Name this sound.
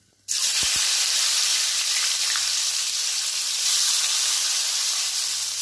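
frying onions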